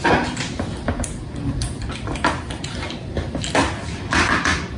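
Fingers and fingernails picking and tapping at the edge of a large metal pencil tin's lid while trying to pry it open. It makes scattered small clicks and scratches, with a few louder clicks about four seconds in.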